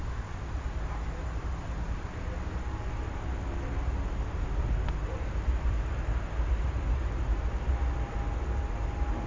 intense cricket sounds + omnipresent traffic...
21 July 2010